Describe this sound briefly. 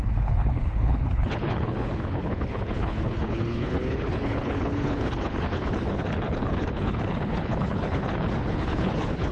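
Can-Am Maverick side-by-side driving down a gravel trail, its engine under heavy wind noise on the microphone.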